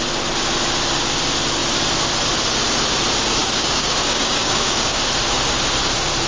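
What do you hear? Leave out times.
Sunflower seed cleaning and dehulling line running: a loud, even rush of machinery and moving air from fans and vibrating gravity separator decks.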